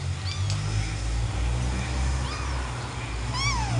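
Kitten mewing: a few short high calls, the clearest a falling mew about three and a half seconds in, over a steady low rumble.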